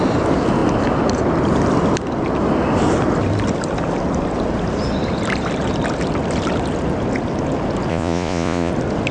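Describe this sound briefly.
Steady rush of river water mixed with wind noise, with a few faint clicks.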